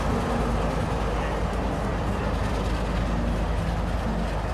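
NSW 44 class diesel-electric locomotive 4490, with its Alco V12 engine running steadily, as it moves along the platform with its carriages.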